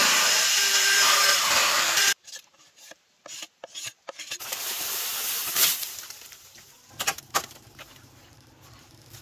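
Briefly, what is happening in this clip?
A tool working a bamboo crib frame.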